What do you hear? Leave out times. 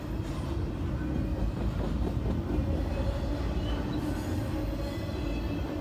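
Double-stack intermodal container train passing close by: the well cars' steel wheels roll on the rail in a loud, steady rumble, with a few steady whining tones held over it.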